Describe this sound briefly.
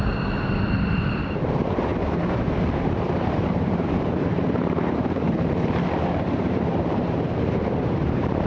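Three aircraft one after another: briefly the whine of F-15 Eagle jet engines on the taxiway.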